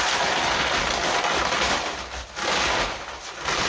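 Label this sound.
leggings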